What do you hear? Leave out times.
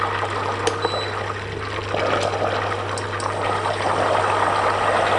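Butter sizzling and bubbling steadily in a stainless steel saucepan as it melts and cooks towards brown butter (beurre noisette), with its water boiling off.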